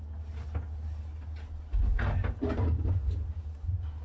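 Things being handled in a small boat cabin: a cluster of knocks and rattles about halfway through and a sharp knock at the end, like a cupboard or lid shutting, over a steady low rumble.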